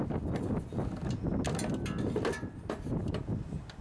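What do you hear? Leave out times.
A small lawn-mower engine being handled and set down onto an aluminium mower deck.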